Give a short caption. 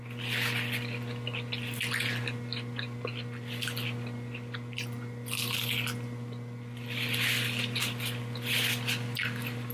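Close-up eating sounds.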